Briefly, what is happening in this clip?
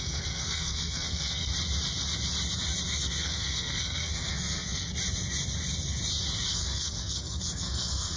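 Small hand brush scrubbing the face of a stone headstone in quick, repeated back-and-forth strokes.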